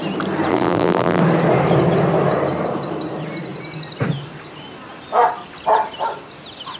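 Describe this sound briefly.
Outdoor garden ambience: birds chirping over a faint, steady high insect hum.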